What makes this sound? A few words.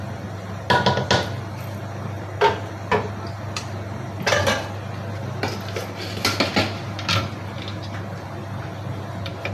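pot and spoon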